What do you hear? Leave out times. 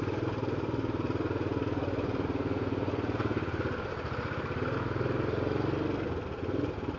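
Yamaha Fazer 250's single-cylinder engine running as the motorcycle rides slowly through town traffic.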